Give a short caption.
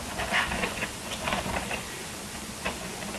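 Irregular small clicks and scrapes of 12-gauge wire being pushed in behind other wires in a breaker panel.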